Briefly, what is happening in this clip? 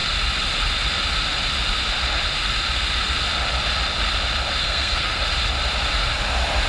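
Steady wind rush on a rider's camera microphone from riding a motorcycle at road speed, with a low rumble underneath.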